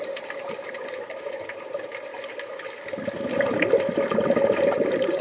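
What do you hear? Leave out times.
Scuba breathing heard underwater.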